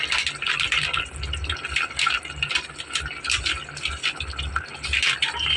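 Tomato-onion masala gravy simmering in a pot, bubbling with many small irregular pops and a soft sizzle.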